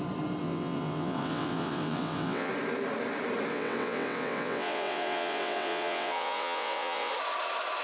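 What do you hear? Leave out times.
SMD hot-air rework station blowing as it reflows solder under a phone charging connector.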